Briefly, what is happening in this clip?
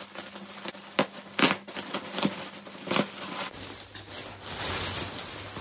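Plastic mailing bag crinkling and rustling as it is cut open with scissors and a cushion is pulled out.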